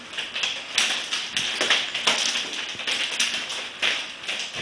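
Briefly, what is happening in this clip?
Chain-linked nunchaku swung and spun in freestyle, with rapid light clicks and rattles of the metal chain and the sticks being caught.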